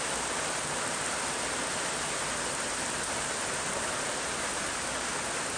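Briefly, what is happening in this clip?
Heavy rain falling steadily.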